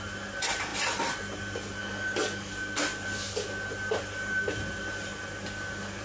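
Scattered short clicks and knocks of a spoon and kitchen things being handled, over a steady low hum.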